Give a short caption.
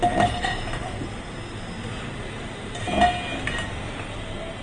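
Slotted metal spatula stirring chicken and vegetables in a metal pot, knocking against the pot's sides with several short, ringing clanks.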